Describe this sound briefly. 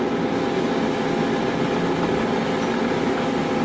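Vemag Robot 500 vacuum stuffer running with a steady electric hum.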